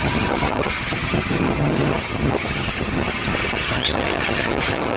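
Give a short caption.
Birds chirping over wind buffeting the microphone.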